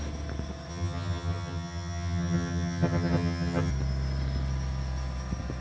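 Steady hum of a DJI Phantom 3 quadcopter's propellers at a distance, over a low steady rumble, with a few faint clicks.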